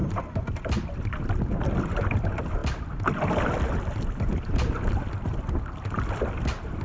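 Steady wind noise on the microphone over choppy sea water lapping and splashing against a small outrigger boat's hull.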